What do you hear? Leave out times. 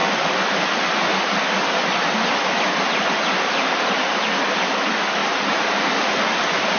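Steady, even rush of a creek's current running over a rocky riffle.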